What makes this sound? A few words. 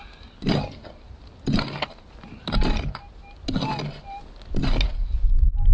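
pick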